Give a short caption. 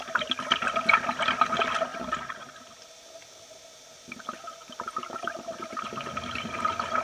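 Scuba breathing through a regulator heard underwater.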